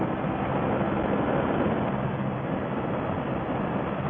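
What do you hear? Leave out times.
Wind rush at highway speed over the onboard microphone of a Ducati Panigale V4S, with the V4 engine's steady hum in fourth gear partly buried under it as the bike slows slightly.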